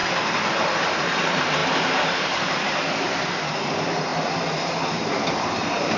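Model trains running on a layout: a steady whirring rumble of the locomotives and wagons rolling along the track.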